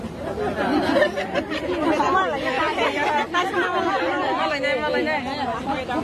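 Chatter: several people talking at once, voices overlapping.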